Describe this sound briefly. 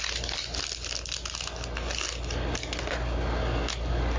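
Paper box inserts and a plastic packaging bag rustling and crinkling in the hands, with many small irregular clicks and crackles, over a steady low hum.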